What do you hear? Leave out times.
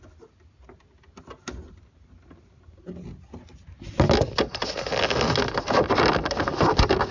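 Handling noise close to the microphone. A few sharp clicks come first.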